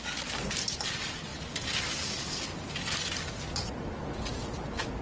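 Popcorn being stirred and scooped with a ladle in a steel bowl of liquid nitrogen, making repeated bursts of crisp rustling and crunching about once a second.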